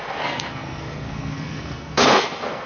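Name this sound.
pistol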